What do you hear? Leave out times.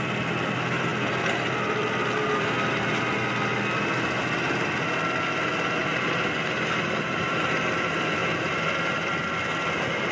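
New Holland T7.220 tractor's six-cylinder diesel engine running steadily under load, pulling a Claas Cargos 9500 loader wagon as it picks up and chops grass.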